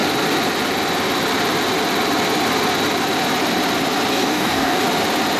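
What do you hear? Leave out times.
Helicopter engine and rotors running steadily in cruising flight, heard inside the cabin as a loud, even roar with a faint steady high whine.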